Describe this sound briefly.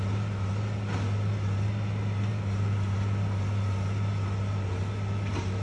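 Diesel engine of a Cat tracked log loader running steadily under load as the machine swings and lifts its boom.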